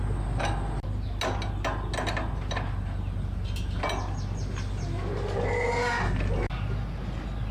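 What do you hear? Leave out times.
Scattered sharp clicks and knocks of metal parts and hand tools over a steady low hum.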